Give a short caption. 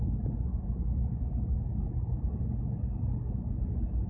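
Steady low rumble of marine diesel engines from a harbour tugboat pushing against a livestock carrier ship, with the ship's own engine running.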